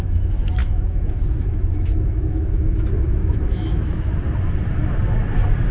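Steady low rumble of a passenger train running at speed, heard from inside the coach, with a few faint clicks.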